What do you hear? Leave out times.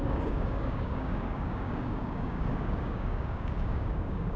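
Wind rushing over the microphone of a camera riding along on a moving bicycle: a steady low rumble.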